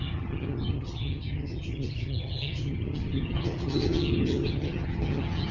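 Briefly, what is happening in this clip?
Pigeons cooing over and over, with scattered small chirps above them.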